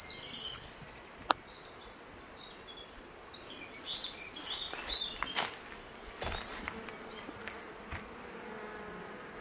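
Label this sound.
honeybees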